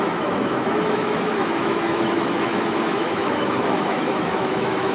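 Steady machinery hum of a metal-working shop, an even running noise with a held mid-pitched tone that does not change.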